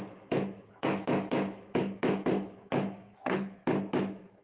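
A batter-filled metal cake tin knocked repeatedly on a stone countertop, about three sharp knocks a second in small bursts, stopping shortly before the end: tapping the pan to settle the batter and knock out air bubbles before baking.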